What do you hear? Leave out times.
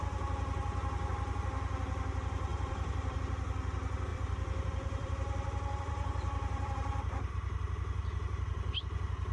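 Honda Pioneer UTV engine idling while its electric winch whines under heavy load, pulling on a cherry tree stump.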